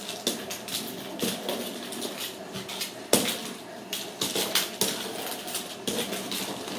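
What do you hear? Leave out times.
Kittens playing with a small ball on a hardwood floor: an irregular run of clicks, taps and rattles from the ball and their paws, some louder knocks among them.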